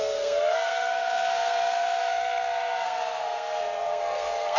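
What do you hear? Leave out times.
P36-class steam locomotive passing with a train: its running noise and steam hiss build as it approaches.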